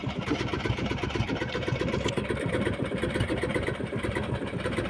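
Outrigger bangka's engine running steadily with a fast, even chug.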